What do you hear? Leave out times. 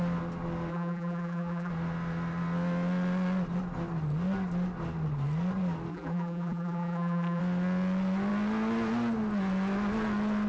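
Peugeot 106 Rallye Group A car's four-cylinder petrol engine heard from inside the cabin, driven hard on a rally stage. The engine is held at high, steady revs for long stretches.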